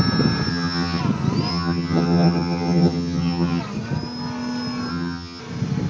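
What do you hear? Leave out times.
Radio-controlled model Sukhoi aerobatic plane flying low overhead, its motor whining high, the pitch dipping and rising several times as it manoeuvres.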